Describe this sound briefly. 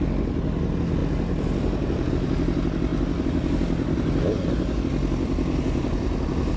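A group of inline-four sportbike engines idling together at a stop, a steady hum.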